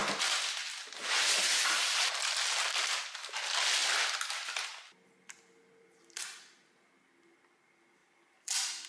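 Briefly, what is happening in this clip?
Plastic wrapping and plastic bags crinkling and rustling, with cardboard packaging handled, as a new Dyson V7 stick vacuum is unpacked from its box. The crackling comes in loud, irregular bursts.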